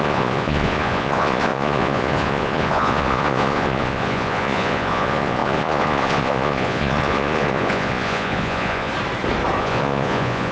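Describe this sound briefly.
Bowling alley ambience: a ball rolling down a lane and crashing into the pins, with scattered impacts from other lanes over background chatter.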